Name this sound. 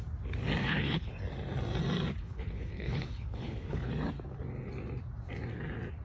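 raccoon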